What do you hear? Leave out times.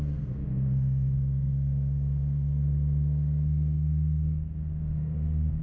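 Car engine and road noise heard from inside the cabin while driving, a steady engine drone.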